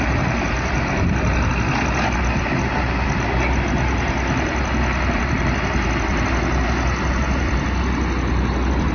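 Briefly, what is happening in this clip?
Heavy earthmoving vehicles, dump trucks and a backhoe loader, running as a steady engine rumble.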